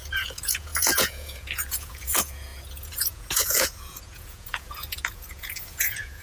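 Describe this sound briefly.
Purple foaming slime being worked by hand, giving sparse sticky clicks and pops.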